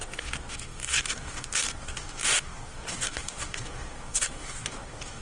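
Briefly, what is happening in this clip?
Paper being cut with scissors and torn by hand: a string of short, irregular rasping strokes, faint, working toward a rough torn edge.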